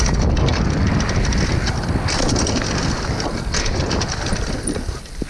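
Mountain bike riding fast down a dirt trail: wind buffeting the microphone and tyres rumbling over the dirt, with a few sharp knocks and rattles from the bike over bumps. The rumble eases near the end.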